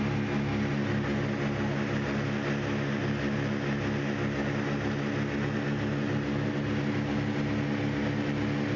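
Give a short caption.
Twin propeller engines of a Britten-Norman BN-2 Islander heard from inside the cabin, a loud steady drone with a regular throbbing pulse, as the plane makes its low approach to the airstrip.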